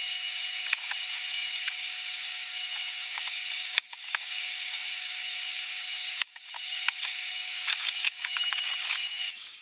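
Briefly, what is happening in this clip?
Bee vacuum running with a steady whine and hiss, with scattered sharp clicks as debris and bees are drawn up the hose.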